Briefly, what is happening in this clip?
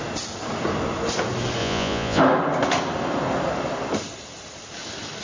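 Automatic stretch film rewinder and slitter running at speed: a loud, steady whir of spinning rollers and film, broken by sharp clicks and knocks now and then.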